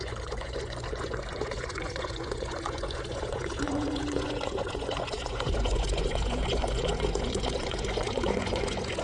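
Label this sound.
water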